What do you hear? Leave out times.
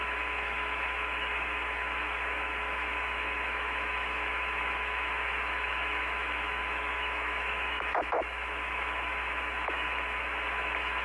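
Steady, narrow-band radio hiss of the Apollo 15 lunar-surface air-to-ground voice channel, with a faint constant tone underneath.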